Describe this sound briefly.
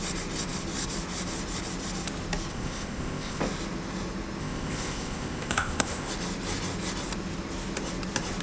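Stylus scratching and rubbing on a graphics tablet in short strokes, with a few sharp clicks and a steady low hum underneath.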